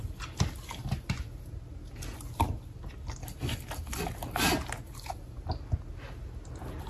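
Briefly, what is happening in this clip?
Samoyed licking and chewing at a plate: a string of irregular wet smacks and clicks.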